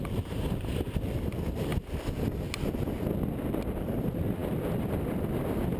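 Steady rumble of wind buffeting the microphone of a body-mounted camera as the snowboard rides down the slope, mixed with the board sliding over the snow.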